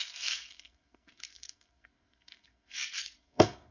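Crinkly rustling from handling, in several short bursts, then a single sharp knock about three and a half seconds in.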